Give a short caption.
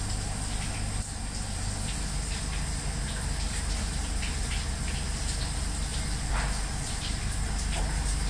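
Steady restaurant kitchen noise: a continuous rush with a low hum, and a few faint light clicks.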